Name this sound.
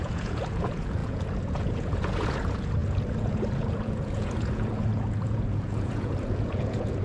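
waves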